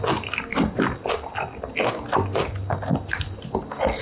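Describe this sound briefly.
A man chewing and crunching mouthfuls of fresh napa-cabbage kimchi and boiled pork close to the microphone: rapid, wet crunches and mouth clicks throughout.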